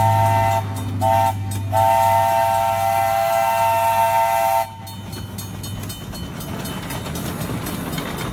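Chime whistle of a small steam locomotive, sounding three pitches together, blown long, short, then long as the train approaches the grade crossing. After the whistle stops, the approaching train's running noise comes in, with a fast light clatter.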